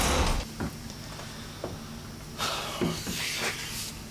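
A wooden room door slammed shut hard, a single sharp bang right at the start that dies away within about half a second, followed by quieter scattered small sounds.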